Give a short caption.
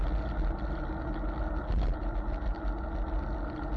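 Riding noise from a Hiboy S2 Pro electric scooter on wet pavement: a loud, steady low rumble of wind and road on the scooter-mounted microphone, with tyre hiss over it.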